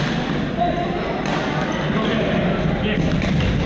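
Badminton rackets striking the shuttlecock in a rally, several sharp cracks at irregular intervals, with footfalls on the court floor, all carrying in a large gym hall.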